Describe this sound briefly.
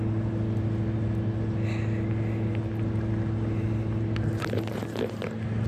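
Fast river current rushing under a steady low hum, with scattered clicks and scrapes of close handling.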